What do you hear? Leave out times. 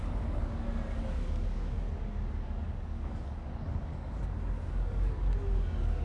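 Steady city-centre traffic: cars and double-decker buses running past, with a constant engine hum.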